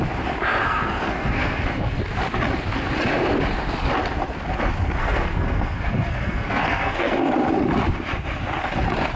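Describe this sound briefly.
Wind rushing over the microphone of a skier's action camera, with skis scraping on packed snow, swelling in surges with the turns.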